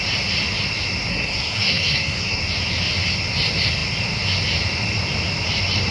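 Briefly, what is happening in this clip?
Night insect chorus: crickets trilling steadily.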